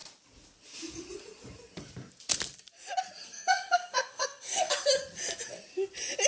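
Hearty laughter, rising into loud, rapid bursts from about two and a half seconds in, just after a single sharp knock.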